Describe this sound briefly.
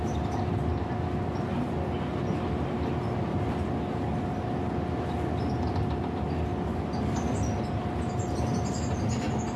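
Scania L94UB Wright Solar single-deck bus cruising at a steady speed, heard from inside near the front doors: steady engine and driveline drone with road and tyre noise, and a steady high whine over it.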